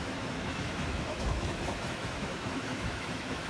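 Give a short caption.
A train passing close by on the track.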